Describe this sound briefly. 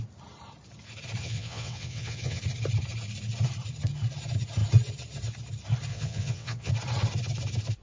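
A rusty chrome-plated steel bicycle rim being scrubbed by hand to take the rust off.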